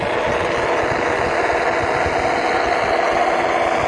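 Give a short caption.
Simulated truck engine sound from an RC scale GAZ-66's onboard Das Mikro TBS Mini sound module, played through small speakers and running steadily as the model crawls.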